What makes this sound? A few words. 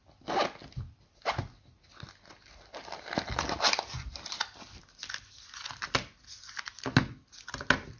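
plastic packaging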